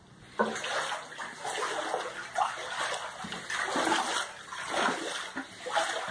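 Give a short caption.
Standing floodwater splashing and sloshing in irregular surges as someone wades through it.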